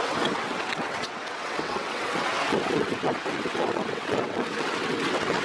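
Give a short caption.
Heavy monsoon rain falling steadily: a dense, even hiss with no break.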